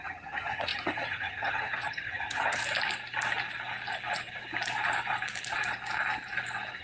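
Pot of beef soup simmering, with faint bubbling and scattered small pops from bubbles breaking at the surface.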